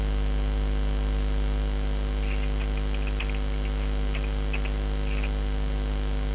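Steady electrical mains hum with its evenly spaced overtones, picked up on the recording line. A few faint short clicks come about halfway through.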